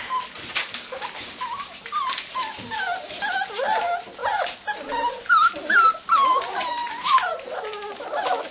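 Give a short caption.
A litter of 40-day-old English springer spaniel puppies whining and moaning together after being bathed, many overlapping high cries that rise and fall, with scattered sharp clicks.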